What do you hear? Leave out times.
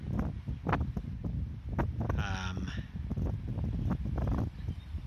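Wind buffeting the microphone in uneven gusts.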